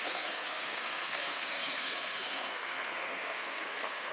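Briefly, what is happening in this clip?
Shallow creek running over a flat rock bed in rippling riffles: a steady rush of flowing water.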